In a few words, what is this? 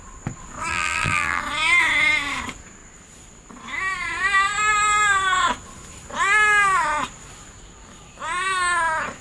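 cat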